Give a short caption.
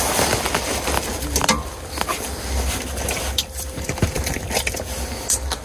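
Rustling and light clicks and taps of hands handling plastic-wrapped chicken, a spice shaker and a can while cooking, with a couple of sharper clicks, over a faint steady low rumble.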